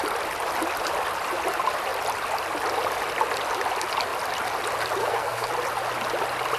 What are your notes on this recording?
The sound of water streams, Zoom H2n MS+XY